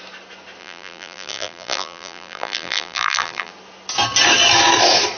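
Sheet-aluminium amplifier cover clicking and knocking as it is lifted off the chassis, with one sharp knock about three seconds in, then about a second of metal scraping and rubbing as it is set down.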